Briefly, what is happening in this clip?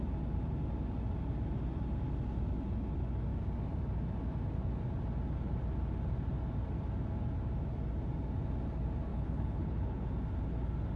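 Helicopter in flight heard from inside the cabin: a loud, steady drone of engine and rotor with a deep rumble underneath and a few thin, steady whining tones above it.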